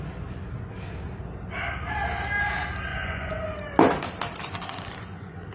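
A rooster crows once, a drawn-out call of about two seconds whose pitch falls at the end. Just after it comes a quick run of sharp clicks and knocks, the first the loudest, from small tumbled stones being handled.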